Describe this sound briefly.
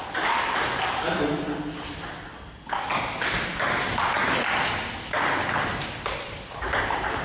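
Table tennis ball clicking back and forth between rubber bats and the table in quick rallies, with short breaks between points. The hits echo in a large hall.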